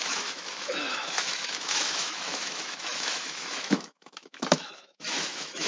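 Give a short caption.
Packaging being handled while a parcel is unboxed: a steady crinkling and rustling of plastic and paper, with scattered crackles.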